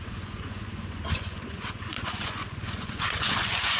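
Two sharp knocks about a second apart as a machete cuts through large leaf stalks. Near the end comes a burst of crisp rustling as the big fresh leaves are handled.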